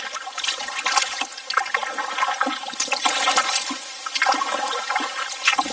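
Kayak paddle strokes: water splashing and trickling off the paddle blades, in surges about every second and a half.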